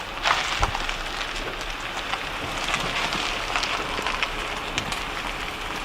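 Honda Pilot SUV reversing slowly, its tyres crackling faintly over gritty pavement with a steady hiss.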